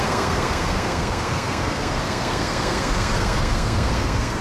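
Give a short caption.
Sea surf breaking and washing over rocks in a steady rush that swells now and then, with wind buffeting the microphone.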